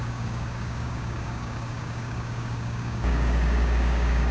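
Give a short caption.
Heavy truck's diesel engine running steadily as it slowly tows a load, a low even hum.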